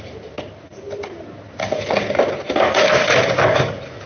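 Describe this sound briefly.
Loose sheets of paper being shuffled and leafed through by hand, in repeated rustling bursts with short pauses between.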